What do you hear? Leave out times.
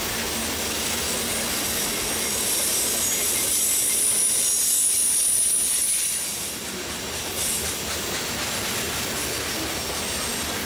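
Freight cars of a mixed freight train rolling past close by on a curve: steady noise of steel wheels on rail.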